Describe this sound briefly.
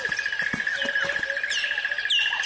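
Forest ambience of birds chirping and calling: many short repeated calls over a steady high trill.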